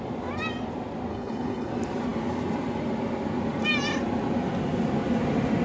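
Tabby cat meowing twice, a short wavering call about half a second in and a louder one about four seconds in, asking for something. A steady low hum runs underneath.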